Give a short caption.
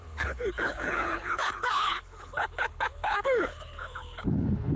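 Snowmobile engines revving and running across a string of short clips.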